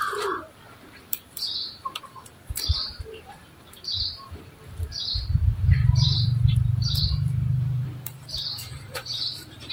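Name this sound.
bird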